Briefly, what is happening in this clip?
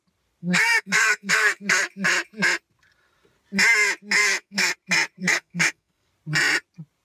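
Homemade acrylic duck call with a short reed blown in quacking sequences: single quacks and runs of several quacks in a row.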